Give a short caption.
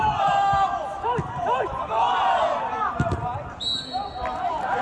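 Players' shouts and calls on a football pitch.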